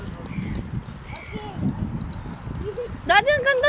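Irregular low rumbling and knocking of a kick scooter's small wheels rolling over brick paving. About three seconds in, a high, wavering voice-like call rises and is held for about a second, the loudest sound here.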